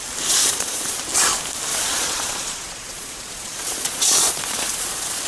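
Soft swishes of a winter jacket sleeve as an ice angler draws fishing line up through the hole by hand, three times, the third, about three and a half seconds in, the loudest, over a steady low hiss.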